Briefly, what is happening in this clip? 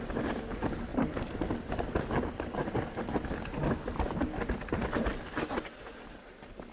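Forbidden Dreadnought full-suspension mountain bike riding fast down a rough trail: tyres rumbling over dirt and rock, with a constant clatter of chain and frame knocks and a low wind buffet on the chest-mounted camera.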